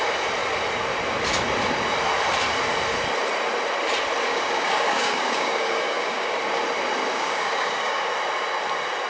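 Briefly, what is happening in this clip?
Loaded coal hopper wagons of a freight train rolling past: a steady rumble of wheels on rail.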